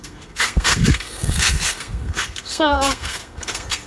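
Handling noise from the phone that is filming: a run of knocks, rubs and dull thumps on its microphone as it is picked up and repositioned, lasting about two seconds.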